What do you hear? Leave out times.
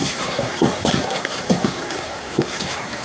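A litter of puppies eating puppy food together from a metal pan: busy, irregular lapping, chewing and smacking, with many short clicks.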